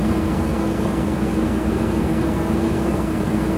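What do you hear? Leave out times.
JCB 3DX backhoe loader's diesel engine running steadily while the backhoe arm digs and lifts dirt: one constant hum that hardly changes in pitch or loudness.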